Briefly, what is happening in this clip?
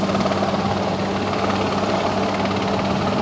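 French Navy helicopter hovering low overhead, its rotor and turbine running steadily with a high steady whine above the rotor noise, during a winch hoist over a lifeboat.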